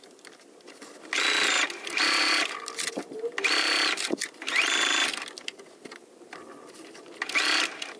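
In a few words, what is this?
sewing machine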